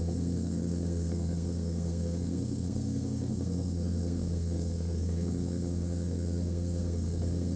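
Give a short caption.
LQ4 6.0-litre V8 with an aftermarket cam and 4-inch exhaust, idling loud just after start-up.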